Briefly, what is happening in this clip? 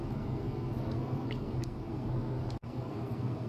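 A steady low hum and rumble holding several constant tones.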